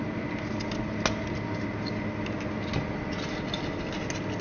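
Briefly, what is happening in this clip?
Scattered light clinks and scrapes of oyster shells, an oyster knife and metal tweezers against ceramic bowls and a steel counter as oysters are shucked, with a few sharper clinks, over a steady hum of kitchen equipment.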